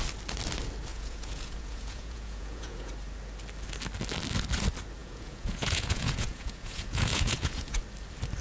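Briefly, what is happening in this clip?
Plastic cling film being pulled and torn off its roll close to the microphone, in several short ripping, crinkling bursts.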